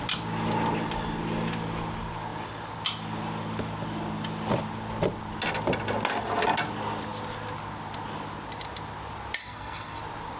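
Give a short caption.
Hand tools clinking and knocking on metal while bolts are fastened under a car.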